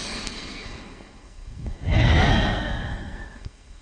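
A woman's slow, deep breaths, picked up close on a headset microphone as part of a deep-breathing exercise. There is a faint breath at the start, then a louder, long breath about two seconds in that fades away.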